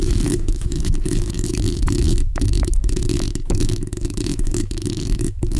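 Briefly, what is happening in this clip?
Long acrylic fingernails scratching rapidly over a condenser microphone's bare metal mesh grille, right on the capsule. It comes as a dense run of short scratchy strokes with brief breaks, and has a deep, boomy undertone.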